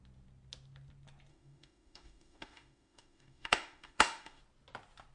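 Light clicks and rattles of a clear plastic stamp case being handled, then two sharp plastic clacks about four seconds in as the case is shut and put down.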